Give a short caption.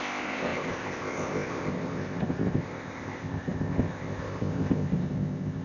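Caterpillar backhoe loader's diesel engine running as the machine drives along a paved road.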